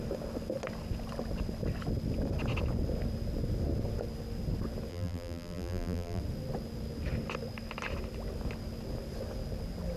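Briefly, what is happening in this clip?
Wind buffeting a GoPro's microphone over water lapping against a boat hull, with a few light clicks and a faint steady hum underneath.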